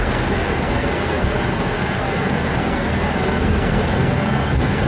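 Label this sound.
background rumble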